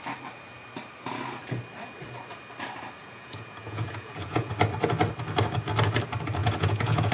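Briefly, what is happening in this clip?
A lock rake scrubbed rapidly in and out over the pins of a six-pin Mila euro cylinder, under tension, with a key left in the other side.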